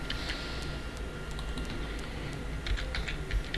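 Computer keyboard being typed on: a few keystrokes near the start, then a quick run of keystrokes about two and a half seconds in.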